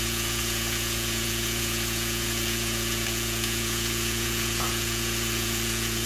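Pork and onions sizzling as they sauté in a pot, under a steady low hum.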